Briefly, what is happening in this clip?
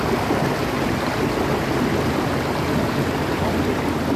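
River water flowing: a steady, even rushing.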